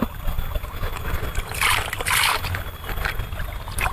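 Sand being scraped and shifted by hand in a toy sand truck's load, in short rustling bursts, loudest about two seconds in.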